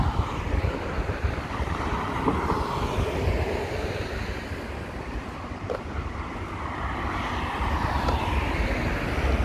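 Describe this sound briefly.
Town street ambience: vehicles passing one after another, each swelling and fading, over a steady low rumble.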